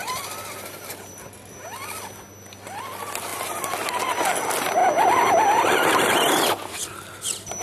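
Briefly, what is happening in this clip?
RC crawler truck's drive motor and gears whining, the pitch rising and falling with the throttle, as its tyres crawl and scrabble over rock and dirt.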